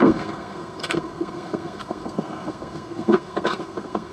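Scattered light clicks and knocks of a screwdriver and hinge being worked while a cabinet door is hung, with one sharper knock just after the start.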